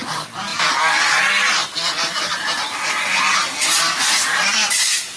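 Geese honking repeatedly, with several loud calls through the second half.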